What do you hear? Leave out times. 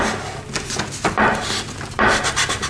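Pastel stick rubbing and scratching across smooth paper: a few separate strokes.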